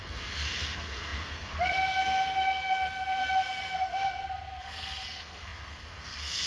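Steam locomotive 141 R 840 sounding its steam whistle: one clear chord-like blast of about two and a half seconds starting about one and a half seconds in, with hisses of steam exhaust coming roughly every second and a half as it pulls slowly away.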